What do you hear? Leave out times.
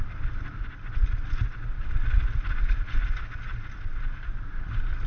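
Mountain bike riding fast down a rough dirt-and-rock trail, picked up by a GoPro mounted on the bike.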